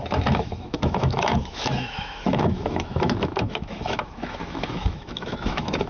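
Plastic trim parts and a wiring connector being handled by hand: an irregular run of clicks, knocks and scrapes as the old module is worked out and the new one is plugged into its connector.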